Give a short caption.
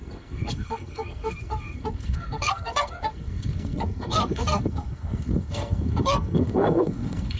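Chickens clucking and squawking, with a rooster crowing.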